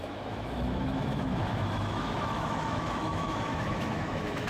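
Articulated electric trolleybus driving past close by: a low rumble that swells about half a second in, with a faint electric whine.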